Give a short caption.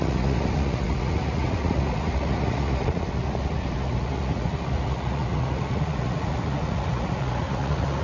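Vehicle cruising at road speed: a steady engine drone under constant wind and road noise.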